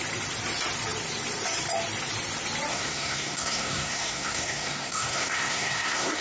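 Hilsa fish pieces sizzling steadily as they fry in spiced oil paste in a metal karai, with a few sharp clicks of a spoon against the pan as the pieces are turned over.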